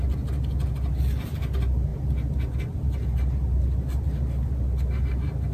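Small paintbrush dabbing and brushing stain into rough wood: soft, scattered scratching taps of the bristles against the board, over a steady low hum.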